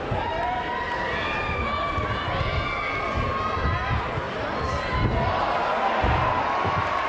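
Boxing crowd shouting and cheering, with single voices calling out over the din; the cheering swells louder from about four and a half seconds in.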